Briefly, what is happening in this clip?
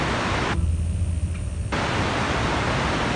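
Wind noise on an outdoor microphone.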